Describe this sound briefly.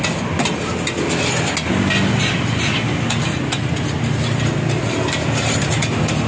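Wide metal scraper scraping and clicking against a flat steel griddle as a stack of bread toasts, over steady street traffic noise.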